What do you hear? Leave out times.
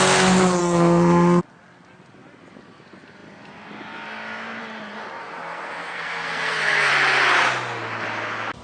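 Renault Clio rally car's engine revving hard, its pitch climbing and dropping again and again as it accelerates and shifts gear through a tarmac stage.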